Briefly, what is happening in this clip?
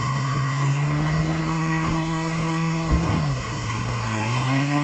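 Jet ski engine running under way, its pitch dropping and climbing again several times as the throttle is eased and reopened, with a steady high whine and a hiss of wind and water.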